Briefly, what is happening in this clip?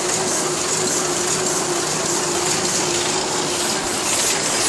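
Heidelberg GTO 46x32 single-colour offset printing press running at speed: a steady mechanical clatter over a constant hum.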